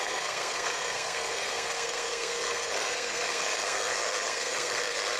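Mini electric food processor running loudly and steadily at one constant pitch, chopping and blending garlic into peanut butter.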